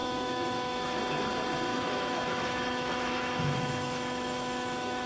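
Steady electric hum with several fixed, evenly spaced tones, from the electric motor and hydraulic pump of a vertical clothes baler running while the press ram is at rest.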